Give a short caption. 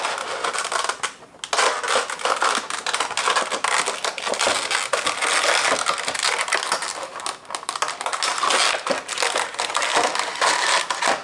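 Crinkling and rustling of a Funko Pop box's clear plastic tray and cardboard being handled, as the vinyl figure in its tray is worked out of the box.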